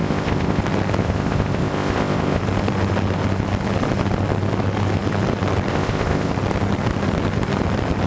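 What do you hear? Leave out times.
DJI F550 hexacopter's electric motors and propellers running in a steady hover-and-drift drone, a constant low hum with rushing wind noise over the onboard GoPro's microphone.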